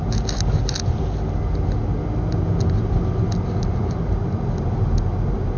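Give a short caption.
Kia Seltos driving, heard from inside the cabin: steady low engine and road rumble.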